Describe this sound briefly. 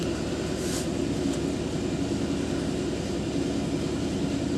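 Steady low mechanical drone, like a room fan or motor running, with a few faint ticks.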